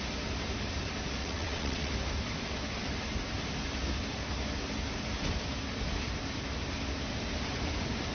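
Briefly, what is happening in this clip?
Steady engine drone and road rumble of a GSRTC bus under way on the highway, heard inside the cabin, heaviest in the low end.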